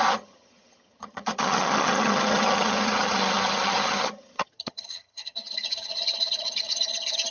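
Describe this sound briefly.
Cordless drill boring into the hub of a lawnmower engine's finned flywheel.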